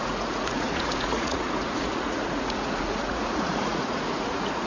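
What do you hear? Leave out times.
Shallow mountain river rushing over rocks in rapids, a steady close-up water noise.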